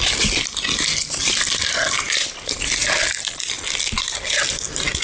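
Close-up eating sounds: irregular chewing and crunching mouthfuls of food, mixed with tearing and crinkling sounds, likely the deep-fried puri bread being torn and eaten.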